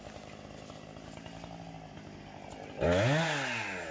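Chainsaw idling, then revved hard once about three seconds in, its pitch rising quickly and falling back as the throttle is let off.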